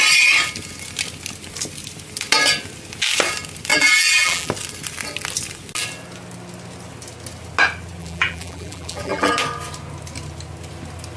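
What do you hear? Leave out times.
Sliced onions sizzling in a skillet over an open fire, with a utensil scraping repeatedly against the pan as they are stirred and scraped out. A quieter stretch follows with a few sharp clinks of metal cookware.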